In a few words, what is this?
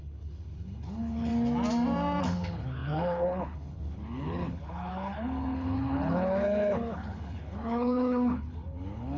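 cattle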